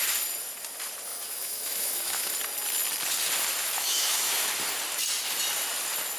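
Handfuls of large steel nails thrown hard against a body armour of strong magnets and scrap metal, clattering and scattering onto the floor in a continuous metallic rain, throw after throw. The clatter is picked up by ceiling microphones and amplified over big loudspeakers.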